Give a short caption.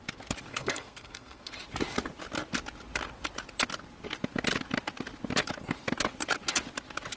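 Irregular small clicks and taps of long-nose pliers working a metal locking ring onto an SMA antenna connector, drawing the snug connector through the plastic transmitter case.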